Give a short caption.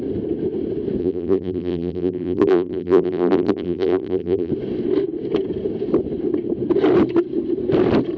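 Fireball racing dinghy driving through chop: a steady rush of water and wind along the hull, broken by frequent sharp, irregular slaps as waves hit the bow and spray.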